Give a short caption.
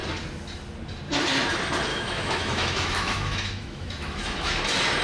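Handling noise of hand work on wiring: a crimping tool squeezing connectors onto fuel pump wires, with scraping and rustling in three bursts.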